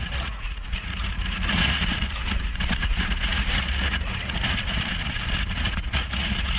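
Steady rumble of an open-backed off-road tour vehicle driving along a rough dirt track, engine and ride noise mixed into one loud, even din.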